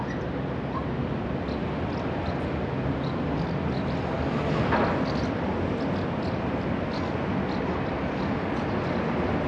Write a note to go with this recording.
Auf dem Balkon. 23. Stockwerk.